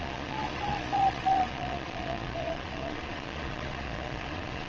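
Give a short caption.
Steady rush of airflow in a glider cockpit.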